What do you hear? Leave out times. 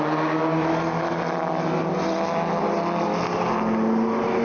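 Historic racing cars, among them a Lancia 037 rally car and a Lotus Cortina, passing one after another at full throttle. Engine pitch climbs through each gear and drops at the shifts, and at times several engines overlap.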